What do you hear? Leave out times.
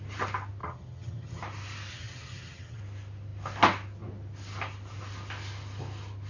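Diamond painting canvas with its plastic cover film rustling and crinkling as it is unrolled and smoothed flat by hand, with scattered light clicks and taps.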